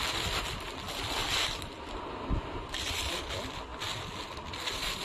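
Plastic packaging crinkling and rustling as clothes are handled and unwrapped, with a single bump about two and a half seconds in.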